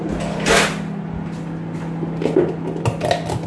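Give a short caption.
Kitchen clatter: a few brief knocks and rustling scrapes, such as a cupboard or utensils being handled, over a steady low hum.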